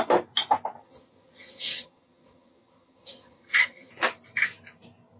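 Light clicks and taps from spice containers being handled: a cluster near the start and a few more about three and a half seconds in, with a brief soft hiss about one and a half seconds in.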